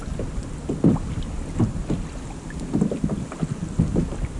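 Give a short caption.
Wind rumbling on the microphone over a kayak at sea.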